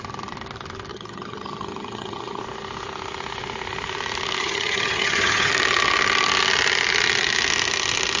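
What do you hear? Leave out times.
Turbospoke V2.0 bicycle exhaust: plastic cards flicking against the spokes inside a plastic exhaust housing, making a rattling, motorbike-like buzz.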